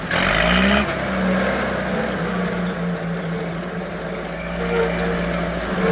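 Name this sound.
van engine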